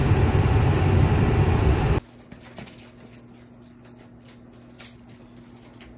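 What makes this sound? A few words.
plastic packaging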